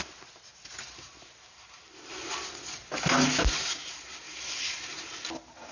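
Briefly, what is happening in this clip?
Scattered knocks and clatter of things being handled on a workbench, with the rustle of a paper towel as hands are wiped.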